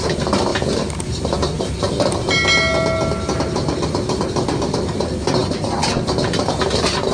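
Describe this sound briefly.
Wok cooking on a high-heat wok burner.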